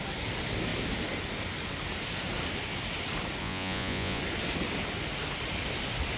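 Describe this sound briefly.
Small waves washing onto a sandy beach in a steady hiss.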